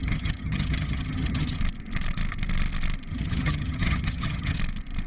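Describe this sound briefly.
Riding noise on a bicycle: wind rumbling on the microphone with frequent small bumps and rattles, and car traffic passing on the road alongside.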